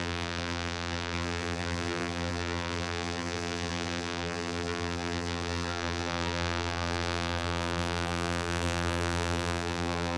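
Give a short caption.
A Boeing 777-300ER's GE90-115B turbofan engines at taxi power.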